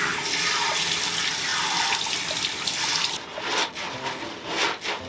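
Water running from a bathroom shower in a steady hiss, shut off abruptly about three seconds in, followed by a few short knocks.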